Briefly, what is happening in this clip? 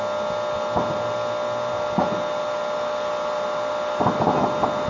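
Fireworks going off.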